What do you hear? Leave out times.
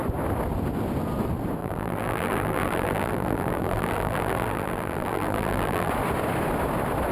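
Airflow buffeting the microphone in paragliding flight: a steady, loud wind rush.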